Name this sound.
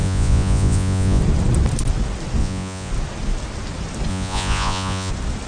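thunderstorm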